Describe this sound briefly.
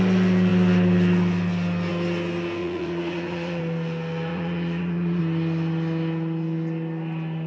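Engine and propeller of a single-engine ultralight biplane running steadily as it flies past overhead.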